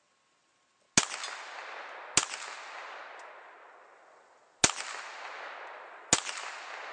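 Four shots from a Ruger Mark III Hunter .22 LR pistol, in two pairs: two shots a little over a second apart, then, after a pause, two more about a second and a half apart. Each crack trails off in a long echo lasting about two seconds.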